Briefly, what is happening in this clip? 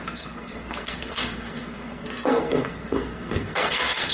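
Cookware and utensils clattering.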